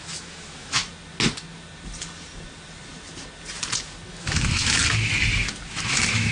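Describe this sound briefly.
Scattered sharp clicks and knocks.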